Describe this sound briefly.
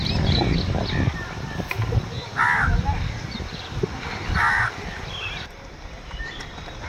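Crow cawing.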